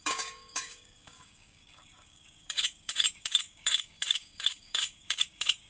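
Metal utensil knocking against a stainless steel mixing bowl. A couple of ringing clinks come near the start as pork is tipped in from another steel bowl, then a steady run of sharp strikes, about three a second, as the pork is mixed with onion, chilli and ginger.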